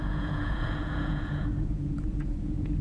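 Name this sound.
breathing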